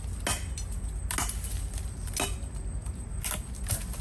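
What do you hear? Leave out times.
Firewood being chopped with a blade.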